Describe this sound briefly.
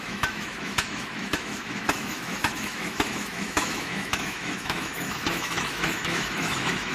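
Power forging hammer striking a red-hot steel billet on its die in a steady run of sharp, repeated blows, over the continuous din of forge-shop machinery.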